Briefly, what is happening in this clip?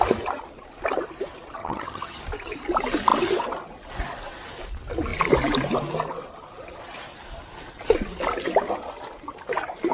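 Canoe paddle strokes.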